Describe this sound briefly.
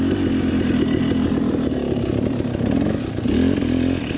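Off-road dirt bike engine under throttle, revving up and down over and over.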